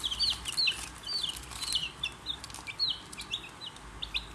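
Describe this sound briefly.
Four-day-old chicks peeping, a near-continuous run of rapid, high-pitched peeps, each falling in pitch, with a few short clicks among them.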